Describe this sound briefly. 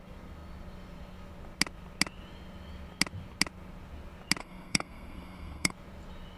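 Computer mouse button clicking: about nine sharp single clicks, three of them in quick pairs, over a low steady hum.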